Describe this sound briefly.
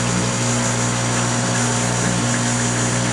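Aquarium powerhead (AquaClear 201) humming steadily under a hiss of rushing water as it pumps water up through a LifeGuard FB-300 fluidized bed filter.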